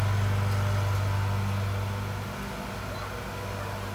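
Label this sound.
hum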